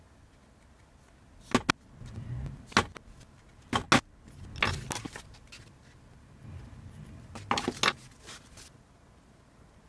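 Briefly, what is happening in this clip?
Hand craft work on a cutting mat: irregular sharp clicks, taps and short scrapes from a craft knife, a ruler and a sheet of crinkly decorative film being handled and trimmed.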